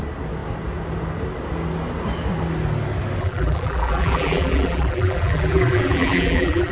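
A motor vehicle passing on a street, its engine hum and tyre noise growing louder and peaking about two-thirds of the way through.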